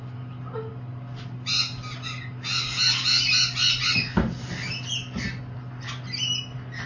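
Lorikeets calling in short harsh screeches, with a burst of rapid chattering in the middle. About four and a half seconds in there is a single low thump, the loudest sound, and a steady low hum runs underneath.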